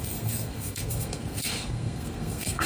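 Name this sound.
scissors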